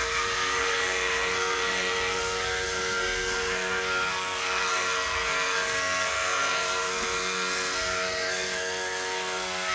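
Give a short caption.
Electric shaver running steadily as it is drawn over a buzzed scalp: one unbroken, even-pitched hum.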